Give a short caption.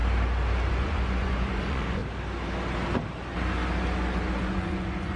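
A car engine idling, a steady low rumble heard from beside the car.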